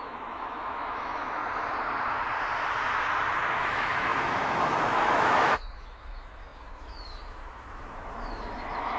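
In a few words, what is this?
car tyres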